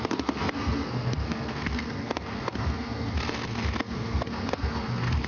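Fireworks display: an irregular string of sharp bangs and crackles from bursting aerial shells, over a steady low rumble.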